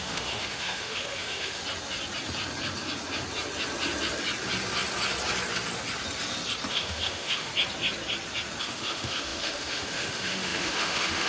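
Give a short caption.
Postwar American Flyer S-gauge steam locomotives running on tinplate track, their electric motors and wheels giving a steady mechanical running noise with a fine rapid rhythm.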